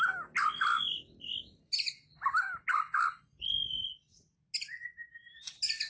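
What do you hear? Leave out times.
White-rumped shama (murai batu) singing: a string of varied phrases of clear held whistles and quick warbling notes, separated by short pauses.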